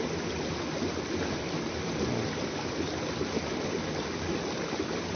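Shallow stream water rushing over rocks in a small cascade: a steady, even rush.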